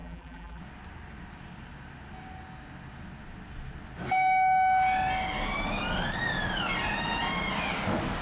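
Low hum inside a hydraulic elevator car for about five seconds. Then a sudden loud steady tone lasts under a second, followed by a siren wailing up and then down once over about two seconds, over a louder background.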